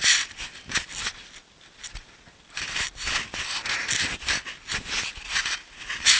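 Handling noise from a GoPro Hero 3 in its housing: irregular scraping and rubbing as it is moved against skin and the boat, in short bursts that grow denser about two and a half seconds in.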